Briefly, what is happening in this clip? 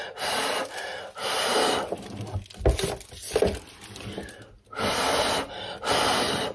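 Repeated hard puffs of breath, about ten in a row with short pauses, blowing wet acrylic paint outward across a poured coaster tile to spread it and open up cells.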